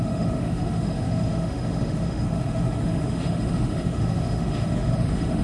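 Helicopter in flight heard from inside the cabin: a loud, steady rumble of engine and rotor with a constant high whine over it.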